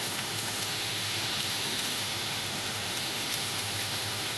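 Samosas deep-frying in a pan of hot oil: a steady sizzling hiss with scattered small crackles.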